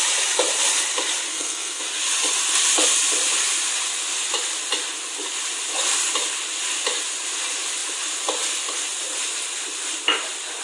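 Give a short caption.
Chicken slices, shallots and spring onion sizzling in hot oil in a wok while being stir-fried with a metal slotted spatula, which scrapes and clicks against the pan now and then. The sizzle swells louder several times.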